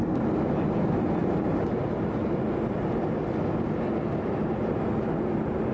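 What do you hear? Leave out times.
Steady cabin noise inside a Boeing 737-500 with CFM56-3 engines in flight: an even rush of air and engine sound with a constant low hum.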